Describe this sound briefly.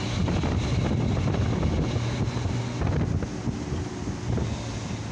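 Bus engine running and road noise, heard from inside the moving bus.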